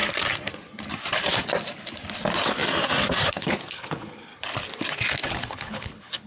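Crinkly plastic and foil packaging of a Pokémon card three-pack crackling and crinkling as it is handled and pulled open by hand, easing briefly about two-thirds through.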